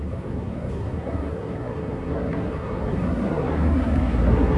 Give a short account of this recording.
A small village in the evening, Traffic Sound, Zoom H2n MS +XY